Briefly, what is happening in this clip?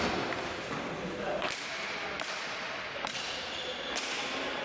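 Indoor field hockey play in a sports hall: sharp, irregular knocks of sticks striking the hard ball, each echoing in the hall, with voices calling out.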